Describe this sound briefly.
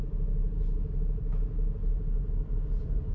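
Inside an electric S-Bahn train pulling out of a station and running on.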